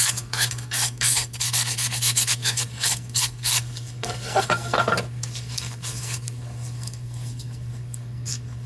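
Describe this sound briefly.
A 600-grit sanding sponge scuffing a plastic model car body by hand, to give the primer something to grip.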